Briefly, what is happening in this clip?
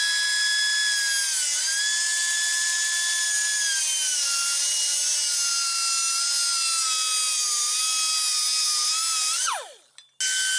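Pneumatic air cutoff wheel whining as it cuts through the threaded steel pushrod of an air brake chamber, trimming it to length.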